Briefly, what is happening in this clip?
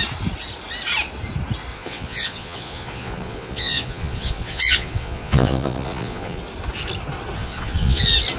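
Parrots calling with short, high squawks, scattered singly and in small clusters.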